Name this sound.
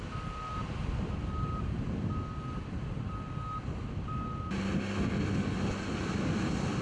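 bulldozer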